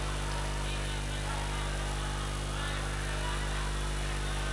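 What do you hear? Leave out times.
Steady electrical mains hum from the sound system, with faint voices of many people praying aloud at once.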